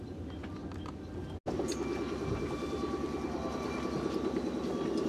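Electric train at a station: a steady low hum from the stopped train. About one and a half seconds in, the sound cuts off abruptly, then a louder train rumble rises steadily along the platform.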